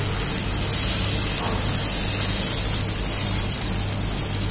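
Potato-and-egg pancake batter sizzling with a steady hiss on a hot griddle pan as it is spread flat with a spoon.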